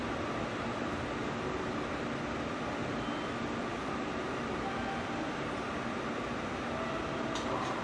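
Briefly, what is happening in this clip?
JR Kyushu 787 series electric train standing at the platform, its on-board equipment giving a steady hum with a thin constant tone.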